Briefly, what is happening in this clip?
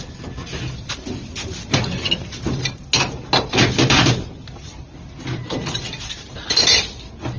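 Irregular metallic clinks and knocks of a pipe wrench and brass pipe fittings being handled and screwed together on a deep-well pump pipe.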